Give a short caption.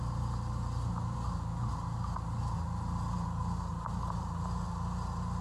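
A car driving along steadily, its engine and road noise making a low, even hum.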